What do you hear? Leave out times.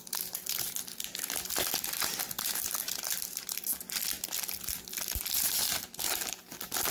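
Foil wrapper of a baseball card pack crinkling and crackling as it is torn open by hand and the cards are pulled out.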